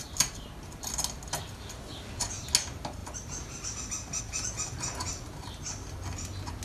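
Small metallic clicks and ticks of impeller housing bolts with spring washers being threaded by hand into a screw pump's metal body. The clicks are scattered, with a quick run of fine ticks in the middle.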